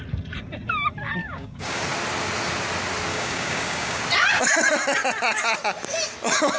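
A baby crying out, a run of loud, high, wavering wails that starts a little past halfway, set off by a cow's nose at her face. Before the cries there is a steady hiss.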